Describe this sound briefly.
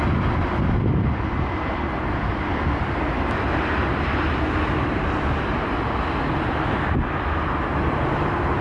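Jet engines of an Airbus A320-family airliner taxiing, a steady drone, with a low, uneven wind rumble on the microphone underneath.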